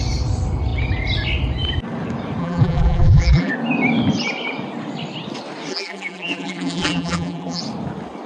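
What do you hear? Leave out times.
Small birds chirping and singing in short phrases over a low rumble of outdoor noise.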